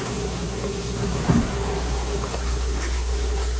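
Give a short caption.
Pencil scratching lightly on drawing paper as a signature is written, over a steady low electrical hum.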